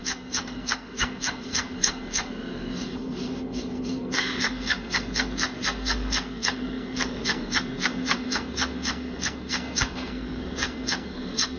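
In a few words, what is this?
spot welder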